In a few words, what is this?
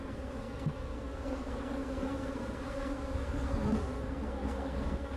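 honey bees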